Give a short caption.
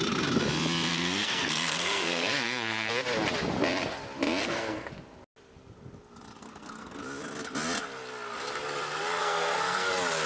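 Honda CR250's single-cylinder two-stroke engine revving hard under the rider, its pitch climbing and falling again and again between full-throttle stretches.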